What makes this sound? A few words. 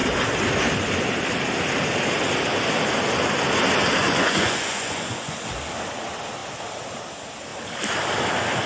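ocean waves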